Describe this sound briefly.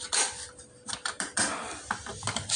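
Hard plastic generator cover being handled and fitted back onto the frame by hand: a series of sharp clicks and knocks.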